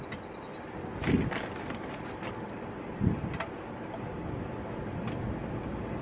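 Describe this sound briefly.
Charcoal briquettes being taken by hand from a paper charcoal bag and set into a small tabletop charcoal grill: bag rustling with scattered light clicks and knocks.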